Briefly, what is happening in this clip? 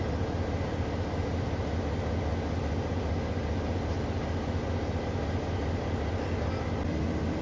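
Standing locomotive idling, a steady low drone with a hum, while its coupling and brake connection to the coach are being checked.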